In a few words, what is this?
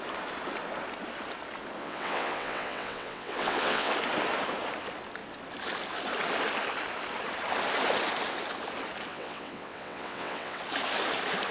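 waves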